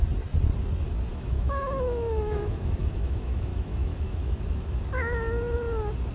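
A tabby-and-white stray cat meows twice, two drawn-out meows about a second long, each falling in pitch, over a steady low rumble.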